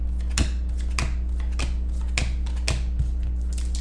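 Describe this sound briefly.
Trading cards being thumbed through one after another.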